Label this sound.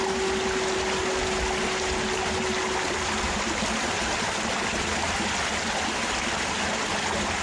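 flute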